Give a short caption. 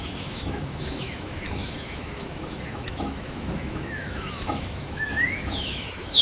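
Small birds chirping and calling over a steady outdoor background hiss.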